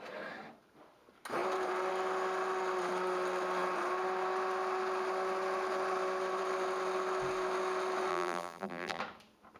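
Handheld immersion blender running in a stainless steel pot, puréeing cooked broccoli and potato soup. The motor starts about one and a half seconds in, runs at a steady pitch for about seven seconds, then cuts off, and a few clatters follow.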